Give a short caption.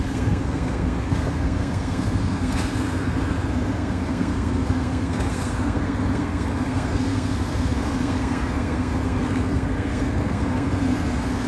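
A large motor yacht's engines running with a steady low hum, under a constant wash of wind and water noise.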